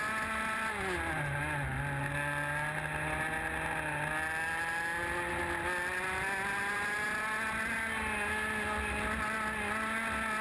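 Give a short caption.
IAME X30 two-stroke kart engine at racing speed, heard close up from onboard the kart.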